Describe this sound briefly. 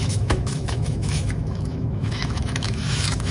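Paper banknotes and the plastic envelopes and pages of a cash budget binder being handled.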